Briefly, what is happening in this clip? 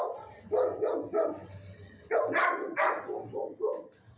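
Dogs barking repeatedly in a kennel: short barks in quick runs of two to four, with brief pauses between the runs.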